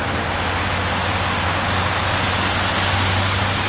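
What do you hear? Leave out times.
Pickup trucks and a tanker truck driving through flood water covering the road: a steady rushing splash of tyres throwing up spray.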